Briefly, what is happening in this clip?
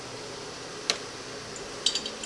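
Scattered light metallic clicks and clinks of a pistol and its small parts being handled in a rotating pistol vise stand, about a dozen over the stretch, over a steady low hum.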